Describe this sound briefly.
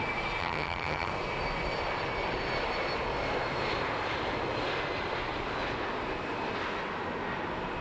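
Boeing 737-800 jet engines whining as the airliner taxis close by, with high tones drifting slowly down over a steady rush.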